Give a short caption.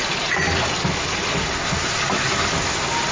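Chicken karahi sizzling in oil in a coated wok as yogurt goes in.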